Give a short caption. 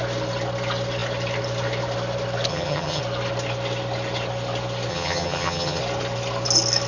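Saltwater reef aquarium's water pump running with a steady hum, with water trickling and pouring in the tank's circulation.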